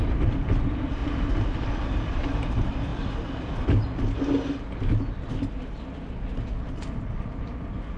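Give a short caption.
Steady rumble of wind and road noise on the microphone of a camera riding on a bicycle.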